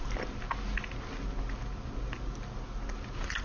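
Wet mouth clicks and smacks from eating the soft, sticky pulp of akebia fruit, with a louder cluster of clicks near the end.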